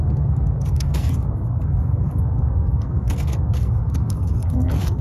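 Jigsaw puzzle pieces being picked up and set down, giving scattered light clicks and taps over a steady low rumble of wind on the microphone.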